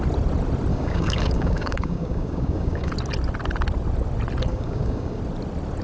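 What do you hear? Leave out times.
European robin bathing in a shallow rock pool: short, irregular splashes and flicks of water as it dips and shakes its wings, over a steady low rushing background.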